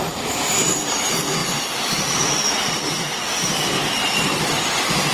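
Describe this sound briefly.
Blue 883-series Sonic limited express electric train approaching and passing on a curve.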